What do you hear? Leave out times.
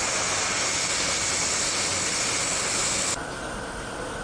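Airbus A400M's four turboprop engines and eight-bladed propellers running steadily as the aircraft taxis, a loud, dense engine-and-propeller noise.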